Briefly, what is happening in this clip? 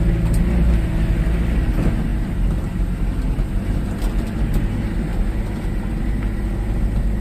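Car engine running under light load, heard from inside the cabin while the car drives slowly over a rough dirt track. The body and loose fittings rattle, with small knocks as the wheels go over the bumps.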